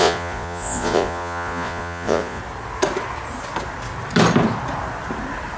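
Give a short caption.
Mucking out horse droppings into a wheelbarrow.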